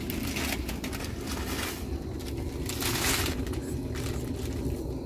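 Plastic instant-noodle packets crinkling as they are squeezed and handled, in irregular rustling bursts, the loudest about three seconds in.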